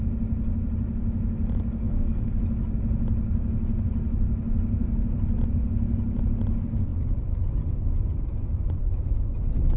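Ford 7.3 L IDI V8 diesel engine running while the pickup drives, heard as a steady low rumble inside the cab with road noise. A steady hum in the drone drops away about six and a half seconds in.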